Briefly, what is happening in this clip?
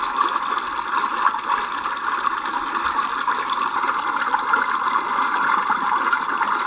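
Shallow river running over stones.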